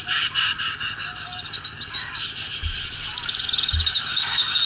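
Recorded snipe calls played as a lure: quick, repeated, chirping calls that run into a fast ticking trill in the second half. Two dull low thumps come about three and four seconds in.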